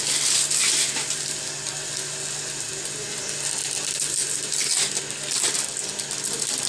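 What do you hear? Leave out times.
Soft sizzle of a bread-and-egg pizza base frying in a nonstick pan over a steady low hum.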